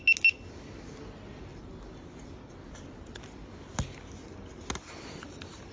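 GoPro camera beeping three quick times, one high steady tone each, as its top button is pressed. Two sharp clicks follow a few seconds later as the camera and Karma Grip are handled.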